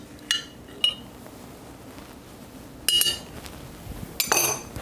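Metal spoon clinking against a glass jar and a small bowl as butterfly pea flowers are scooped out of the kefir: three short clinks in the first second, then two longer ringing clinks about three and four and a half seconds in.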